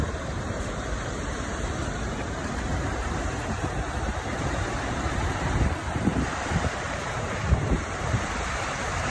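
Steady rushing noise of traffic and floodwater on a flooded street, with a few low thumps of wind buffeting the microphone.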